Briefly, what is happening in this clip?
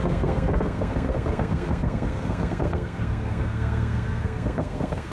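A vehicle driving along a road.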